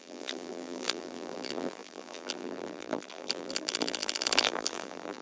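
Socket ratchet working on the alternator's 13 mm mounting bolts: scattered single clicks and knocks, then a quick even run of ratchet clicks, about a dozen a second, a little past the middle.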